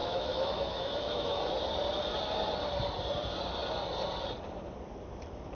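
The small motor of a handheld garden blower running steadily with a high whine, then cutting out about four and a half seconds in.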